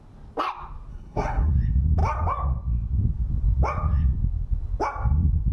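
A dog barking: six short, sharp barks at uneven intervals, two of them in quick succession near the middle.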